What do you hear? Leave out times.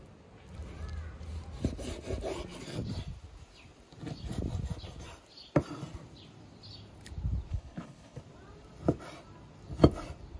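Chef's knife slicing raw beef on a wooden cutting board: repeated sawing strokes through the meat, with a few sharp knocks of the blade against the board.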